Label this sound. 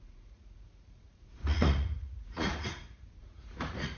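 karate gi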